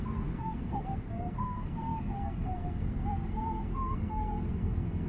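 Someone whistling a tune of about a dozen short notes that hop up and down in pitch. Underneath is the steady low running of a Honda CRF250L's single-cylinder engine, mixed with wind noise.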